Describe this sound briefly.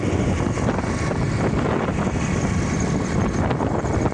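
Heavy wind buffeting on the phone's microphone while riding a motorcycle, with the bike's engine running underneath.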